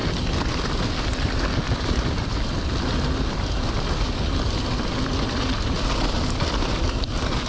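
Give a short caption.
Mountain bike descending a rough, stony track: steady rumble of tyres over gravel and rock with the bike rattling, mixed with wind rushing over the microphone.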